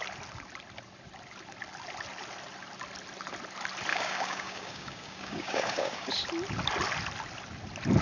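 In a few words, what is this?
waves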